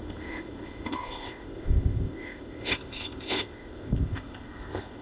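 Hollow concrete blocks knocking and scraping against one another as they are lifted and set down, a few sharp clinks among several dull thuds.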